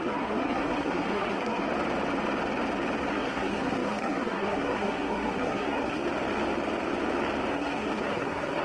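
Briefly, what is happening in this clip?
Airbus AS350-type single-engine helicopter coming in to land, its rotor and turbine running with a steady, loud noise.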